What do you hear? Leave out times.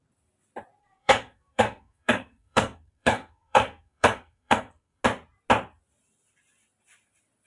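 A hammer striking the top of an upright bamboo pole.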